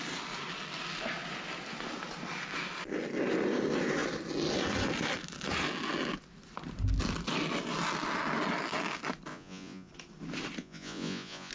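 Utility knife slicing a circle through the paper facing of fiberglass wall insulation, the paper crinkling and tearing in uneven scraping strokes. The strokes are louder in the middle stretch and fainter toward the end.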